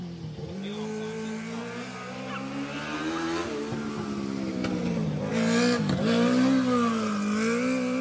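The engine of a 600cc mini sprint car is running hard around the track, its pitch rising and falling as the driver works the throttle through the corners. It is loudest about five to seven seconds in, as the car passes closest, with a brief sharp dip in pitch partway through.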